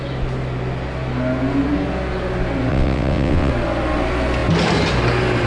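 Diesel engine of a Cat compact wheel loader running, its pitch rising and falling as it works the straw pack. A louder burst of noise comes in near the end.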